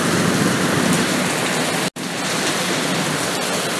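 Steady recorded rain ambience, an even hiss of rainfall, with a split-second dropout to silence about two seconds in.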